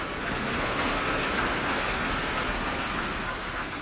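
Audience applauding, swelling in the first second and easing off near the end.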